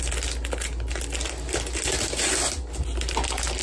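Plastic film wrapper of a packaged strawberry sandwich crinkling as it is pulled open by hand, a run of irregular small crackles.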